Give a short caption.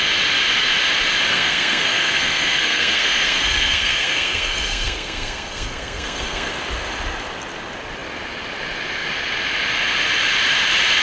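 Surf breaking and washing over a shingle beach: two long swells of hiss.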